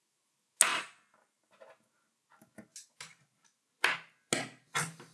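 Sharp clacks and clicks of a small neodymium magnet and metal pieces being handled and knocked against a desk and disc: one loud clack about half a second in, lighter clicks after it, then four loud clacks in quick succession near the end.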